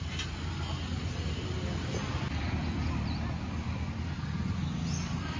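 Busy street background noise: a steady low traffic rumble with indistinct voices in the mix.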